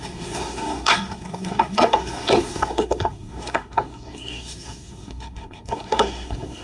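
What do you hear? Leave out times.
Hard plastic parts of a monitor riser being handled and fitted together.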